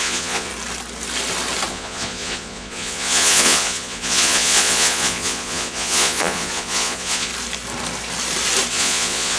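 Plastic bags wrapped around expanding-foam packing blocks rustling and crinkling as hands grip and pull at them, swelling and fading, with a few sharp crackles.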